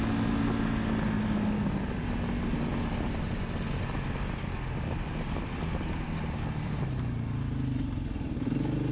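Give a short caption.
Polaris Ace 325's single-cylinder engine running under way on a dirt trail, its pitch rising and falling with the throttle, over the steady rush of tyres and wind.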